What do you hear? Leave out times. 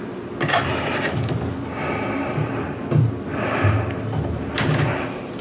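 Handling noise as fingers start small self-tapping screws into the engine mount inside a wooden model airplane fuselage.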